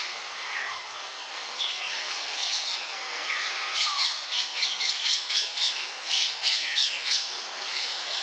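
A noisy chorus of birds chirping and squawking, with a run of loud, quickly repeated calls in the middle.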